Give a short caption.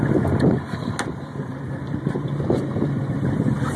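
Boat engine running steadily at low speed, a low even hum.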